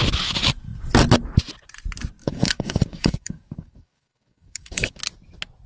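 Irregular scraping, rustling and clicking handling noises: a long harsh scrape at the start, a few sharp loud clicks about half a second in, scattered lighter clicks, then a pause and a few more clicks near the end.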